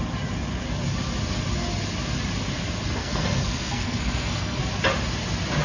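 A kitchen knife slicing thin rounds of citrus on a plastic cutting board over a steady low rumble and hiss. The blade gives one sharp tap on the board about five seconds in and a fainter tap shortly after.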